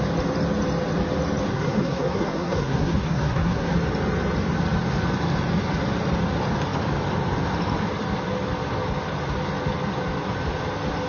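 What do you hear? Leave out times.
A treadmill belt running at 15 km/h, with a brick-built model truck's rubber-tyred wheels spinning on it: a steady mechanical whir with a faint hum.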